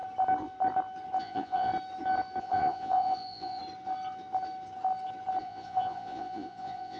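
Railway level-crossing warning bell ringing steadily at about two strokes a second, as a KRL commuter electric train passes.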